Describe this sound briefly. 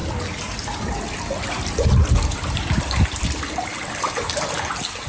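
Steady running water, a constant splashing rush with no pauses.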